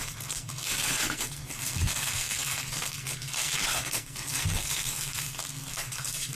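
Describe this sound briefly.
Foil trading-card pack wrappers crinkling and tearing as Panini Prizm Breakaway packs are ripped open by hand, in repeated rustling strokes. Occasional soft knocks come from cards and packs handled on the table.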